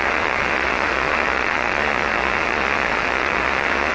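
Steady hiss of HF band noise from a ham radio receiver tuned to 40-metre single sideband, with no signal on the channel.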